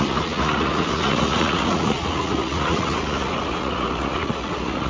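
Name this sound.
jet aircraft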